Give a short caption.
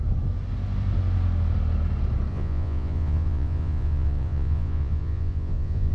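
BMW F800GT's parallel-twin engine running with a steady low note, under wind rumble on the bike-mounted microphone.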